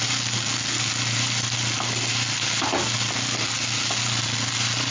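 Sliced onions and slit green chillies sizzling as they fry in oil in a pan, stirred with a wooden spatula that knocks against the pan a few times, most sharply about three seconds in, over a steady low hum.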